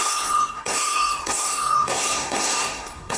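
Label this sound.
gunshot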